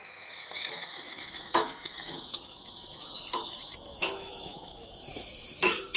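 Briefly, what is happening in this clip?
Sausages sizzling on a charcoal grill, with frequent sharp clicks as metal tongs turn them on the grate.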